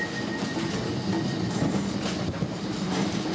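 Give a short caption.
1902 cable-hauled Great Orme Tramway car running along its rails.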